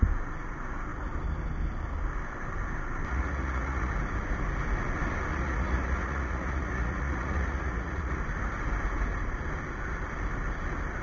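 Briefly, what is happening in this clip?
Riding motorcycle heard through an action camera's microphone: a steady rush of wind over the microphone, with low rumble from the motorcycle's engine and tyres on the road underneath.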